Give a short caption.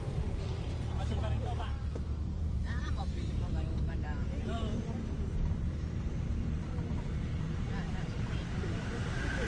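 Road and engine noise heard from inside a moving car: a steady low rumble.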